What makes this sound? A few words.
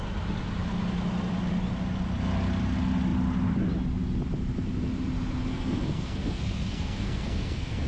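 car engine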